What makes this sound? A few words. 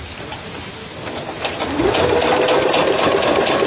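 sewing machine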